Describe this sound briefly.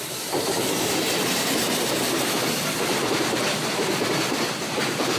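Container freight train hauled by an EF65 electric locomotive approaching and running past.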